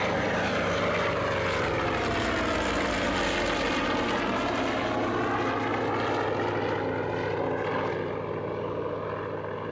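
Goodyear FG-1D Corsair's 18-cylinder Pratt & Whitney R-2800 radial engine and propeller passing by in flight, the engine pitch falling as it goes past. The sound fades somewhat near the end.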